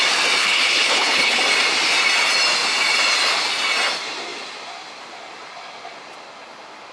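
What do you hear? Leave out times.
A train passing close on the rails, its wheels clattering with many overlapping squeals.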